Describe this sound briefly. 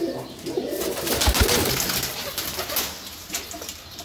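Domestic pigeons cooing in several bouts with pauses between.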